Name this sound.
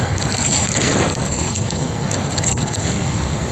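rustling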